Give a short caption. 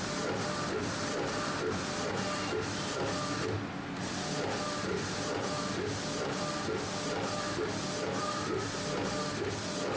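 Epson-based A4 flatbed inkjet printer running mid-print on a T-shirt.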